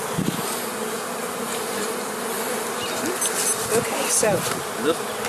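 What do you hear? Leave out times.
Honey bees from opened hives buzzing in a steady hum, with single bees briefly rising and falling in pitch as they fly close past.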